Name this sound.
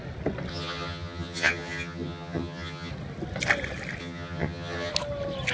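rowboat oars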